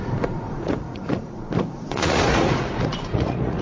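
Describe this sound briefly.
Ceremonial salute cannons firing a gun salute.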